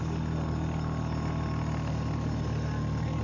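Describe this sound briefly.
Engine of the towing vehicle running steadily, heard from on board.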